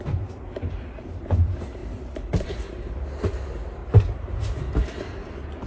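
Footsteps climbing steep stone stairs, an uneven thud about once a second over a low rumble.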